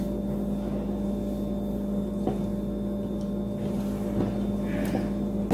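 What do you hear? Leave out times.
Spatula and steel bowls knocking against each other as a dressing is scraped out onto pasta salad.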